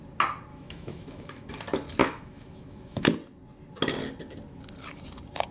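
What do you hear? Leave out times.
Plastic slime tubs and lids clacking and clinking against a large glass bowl while slime is squeezed and peeled out of them: a string of irregular sharp knocks, a few leaving a short ring.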